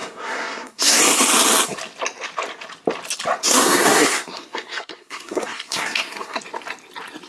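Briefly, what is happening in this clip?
A person slurping spicy instant ramen noodles in about five long, wet sucking draws, with short chewing and mouth clicks between them.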